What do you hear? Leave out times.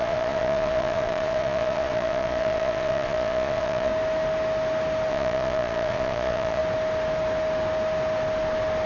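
Electric ducted fan of a Freewing F-35 RC jet, recorded from onboard, running at steady power in flight: one unbroken, even whine over a rush of air noise.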